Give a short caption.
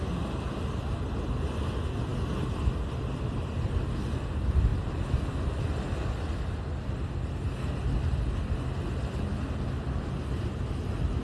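Wind rushing over the phone's microphone on the deck of a moving tour boat: a steady, loud, uneven rumble.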